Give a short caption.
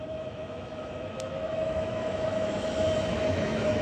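Electric multiple-unit passenger train running alongside a station platform: a steady rush of wheels on rail with the whine of its traction motors.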